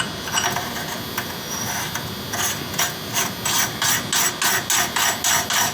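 AR-15 handguard being turned by hand on its threads at the upper receiver: metal threads scraping and clicking, scattered at first, then a quick run of about four clicks a second over the second half.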